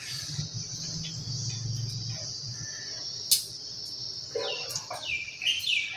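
Steady high-pitched insect trilling, like crickets, with one sharp metal clink about halfway through, like a spoon against a steel bowl, and a run of quick falling chirps near the end.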